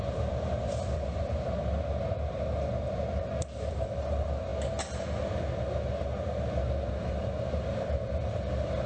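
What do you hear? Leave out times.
Steady mechanical drone of the glassworks furnace and its blower running, with a few sharp clinks of metal tools on the steel bench.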